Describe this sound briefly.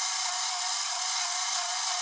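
Quorn tool and cutter grinder's wheel running and grinding an Acme tap's threads down to diameter, taking a couple more thou off the oversized portion: a steady hiss with a slightly wavering whine.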